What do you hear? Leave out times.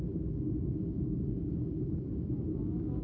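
Airliner cabin noise in flight: a loud, steady, deep rumble of engines and rushing air that does not change.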